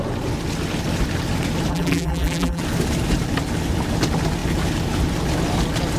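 Steady low hum of a fishing boat's engine running, with scattered splashes as fish are scooped out of a live-fish tank with a landing net.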